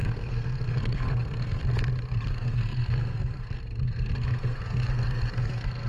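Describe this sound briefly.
Riding a bike along a rough woodland dirt trail, heard from a handlebar-mounted camera: a steady low drone with frequent rattles and knocks as the bike goes over the bumps.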